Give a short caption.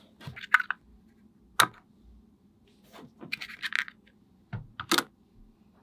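Small magnetic balls clicking as they snap together: sharp single clicks and a few quick rattling runs of clicks as pieces are set in place.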